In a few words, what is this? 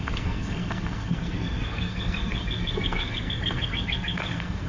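bird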